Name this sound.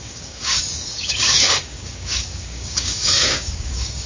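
hoe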